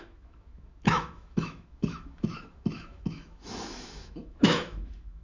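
A man coughing, likely from cigarette smoke: two hard coughs, a run of five quicker, weakening coughs, a noisy breath in, then one last loud cough.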